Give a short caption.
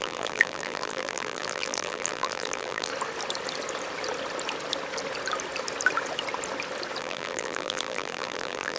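A small, calm river flowing steadily, an even rush of water with many small, sharp plinks and trickles over it.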